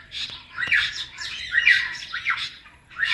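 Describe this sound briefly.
Indian ringneck parakeets chattering: quick runs of short, high chirping calls, nearly continuous. Low rumbles come through a few times.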